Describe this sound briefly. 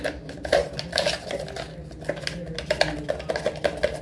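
Fingertips crinkling, scratching and tapping a foil seal stretched over a plastic tub, a dense run of crackles and clicks as the foil is pressed in and crumpled.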